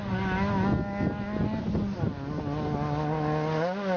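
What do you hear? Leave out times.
VW Polo rally car's 1600cc engine driven hard on a gravel stage. The revs climb and fall repeatedly with gear changes and lifts off the throttle.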